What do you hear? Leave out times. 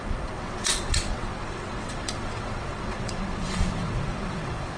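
Copal leaf shutter of a Yashicaflex C twin-lens reflex camera being worked by hand: a scattering of sharp mechanical clicks from cocking and firing.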